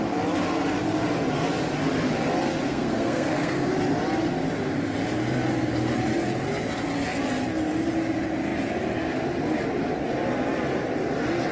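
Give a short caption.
A pack of 360 sprint cars racing, their V8 engines running loud and continuous together, the pitch rising and falling as cars accelerate and lift through the turns.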